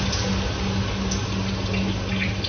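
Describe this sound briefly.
Liquid from a tin of sweetcorn trickling and dripping into a stainless steel sink as the tin is drained, with faint scattered drips, over a steady low hum.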